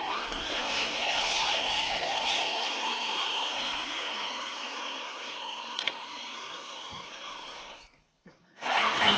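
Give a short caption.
Electric motor and geared drivetrain of an RC rock crawler truck whining, the pitch rising and falling as the throttle changes, with a few abrupt cuts between shots.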